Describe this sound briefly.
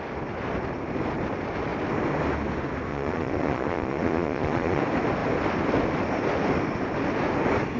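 Steady wind rushing over the microphone of a moving Contour Roam action camera.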